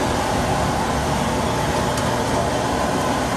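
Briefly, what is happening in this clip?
Steady roar of a high-output gas wok burner with food sizzling and bubbling in the wok.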